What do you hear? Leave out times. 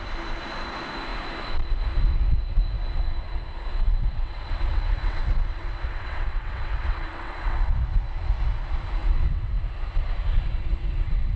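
Boeing 747-400's four Rolls-Royce RB211 turbofans running at taxi power.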